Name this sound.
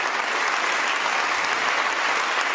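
applause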